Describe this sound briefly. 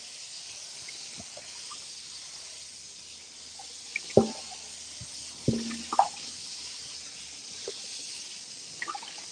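Kitchen tap running into a sink.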